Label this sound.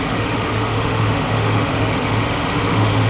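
machine hum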